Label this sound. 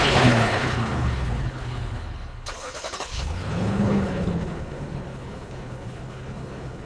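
car exhaust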